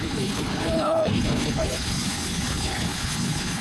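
A man's voice speaking briefly about a second in, then mostly pausing, over a steady low background rumble.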